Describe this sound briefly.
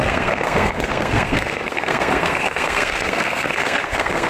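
Dense, continuous crackling and popping of many fireworks and firecrackers going off at once, with scattered louder bangs.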